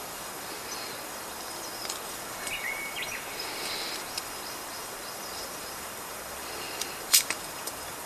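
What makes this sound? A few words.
multi-tool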